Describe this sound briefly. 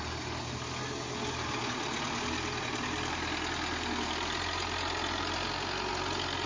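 Belarus tractor's diesel engine running under a front loader, with the engine speed dropping and picking up again a few times.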